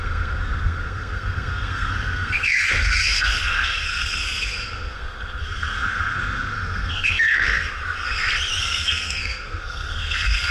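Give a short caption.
Go-kart running flat out, a steady whine under a constant low rumble of vibration.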